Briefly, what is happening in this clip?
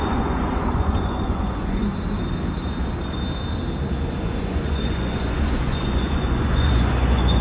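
Bells on a grazing flock of sheep ringing and clinking continuously as the sheep move and feed, with a low rumble of wind on the microphone.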